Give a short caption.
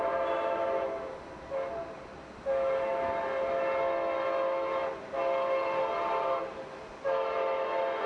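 A locomotive air horn sounding several notes at once in a series of long blasts, with a couple of short ones between them.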